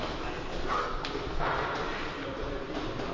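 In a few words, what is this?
weight plates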